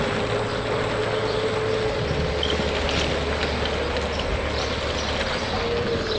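City traffic noise: a vehicle running steadily, with a faint whine held over a low hum.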